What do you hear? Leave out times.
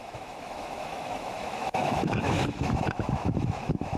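Floodwater splashing and sloshing as several people wade knee-deep through it, pushing a stalled car.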